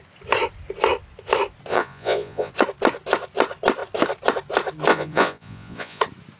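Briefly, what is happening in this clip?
Knife chopping vegetables on a cutting board.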